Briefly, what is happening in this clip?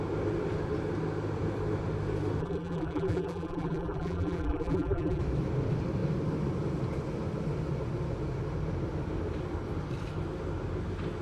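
GT6M low-floor articulated tram running, a muffled steady rumble and hum of its drive and wheels on rail that builds in loudness.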